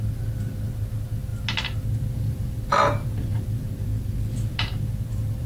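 Three short, light taps and clicks of a kitchen knife's tip against a wooden cutting board as seeds are picked out of halved calamansi; the middle one, about halfway through, is the loudest. A low steady hum runs underneath.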